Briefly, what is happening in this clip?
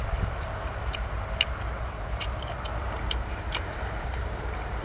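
A person chewing food close to the microphone.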